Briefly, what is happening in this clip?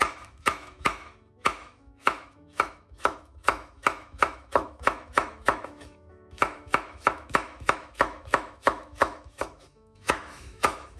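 Chef's knife chopping bell peppers into strips on a bamboo cutting board.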